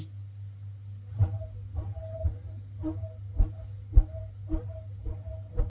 Sound effects > Other
Tube Whirl
The weird sound you get when you spin a tube around. It's freaky! Sorry for the heavy breathing, it was a hot day. Recorded on a smart phone with the microphone at one end of the tube and the other end of the tube being whipped around in the stale, hot air of a stifling bedroom. Whirling tube. Yeah, no silly description this time, I'm just, I'm burning alive right now.